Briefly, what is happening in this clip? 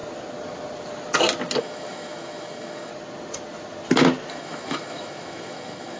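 Small craft scissors snipping thread.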